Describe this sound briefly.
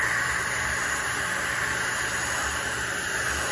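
Aerosol whipped cream can spraying cream onto a milkshake.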